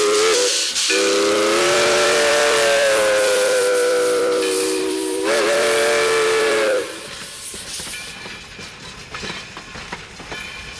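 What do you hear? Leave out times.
Black River & Western steam locomotive No. 60, a 2-6-0, blowing its chime whistle in a string of long and short blasts over the hiss of steam venting from its cylinder cocks.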